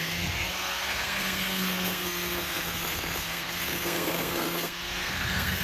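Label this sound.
angle grinder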